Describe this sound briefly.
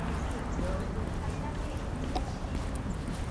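Footsteps of a person walking at a steady pace on a paved path, faint against a steady low background rumble.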